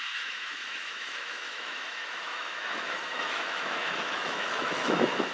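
Amtrak passenger cars rolling past on the rails: a steady rumble and hiss of steel wheels on track, with a few clacks over rail joints near the end. The sound then drops away suddenly.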